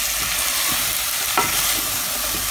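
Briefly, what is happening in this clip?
Onion-tomato masala sizzling as it fries in an open stainless steel pressure cooker, stirred with a spatula. The spatula scrapes and knocks against the pot now and then.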